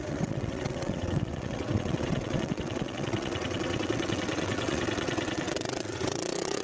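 10 hp Tecumseh small engine of a Baja mini bike running under way through its torque converter, rising in pitch near the end as it speeds up, then fading out.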